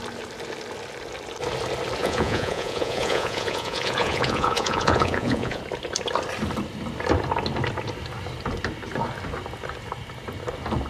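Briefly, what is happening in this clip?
A thick onion-tomato-chilli paste being stirred into browned chicken in hot oil in a stainless steel pot with a silicone spoon: wet squelching and sizzling with many small clicks.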